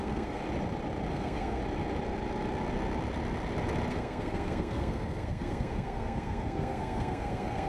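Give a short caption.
Racing kart's engine heard from on board the kart, running hard with its pitch rising and falling as the kart accelerates and slows, over rough low rumble and wind noise.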